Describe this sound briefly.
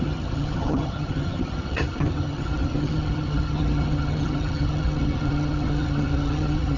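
A steady low hum over a faint hiss inside a closed ice-fishing tent in strong wind, with a dozen or so sharp ticks and snaps scattered through it.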